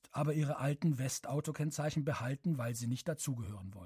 hanum - fremdenzimmer bei familie fock
Produktion: Deutschlandradio Kultur/Norddeutscher Rundfunk 2009
Hanum, Germany, 8 August 2009